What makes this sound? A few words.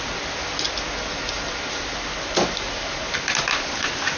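screwdriver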